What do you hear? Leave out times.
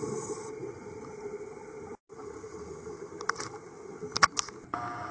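Underwater sound heard muffled through the camera.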